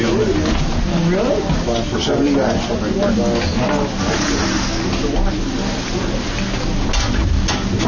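Indistinct voices of people talking in a small room over a steady low hum, with two sharp knocks near the end.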